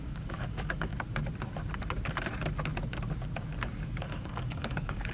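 Typing on a computer keyboard: a quick, irregular run of key clicks as a name is entered.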